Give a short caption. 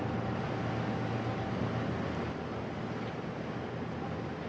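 Steady rush of river water and wind, with the low drone of the passing motor tanker Concentus's diesel engine underneath.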